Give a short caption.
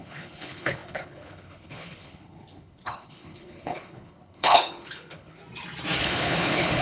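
Kitchen utensils and dishes knocking and clinking against a counter and a steel sink.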